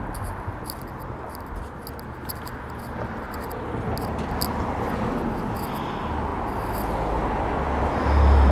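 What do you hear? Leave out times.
Footsteps and clicks from a handheld phone while walking through an indoor hallway.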